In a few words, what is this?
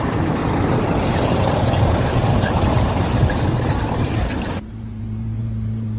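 fountain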